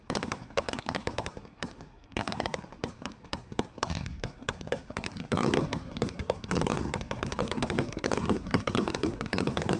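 Consumer fireworks firing rapid volleys of aerial bursts: a dense, unbroken run of sharp bangs and crackle that grows louder and thicker from about three and a half seconds in.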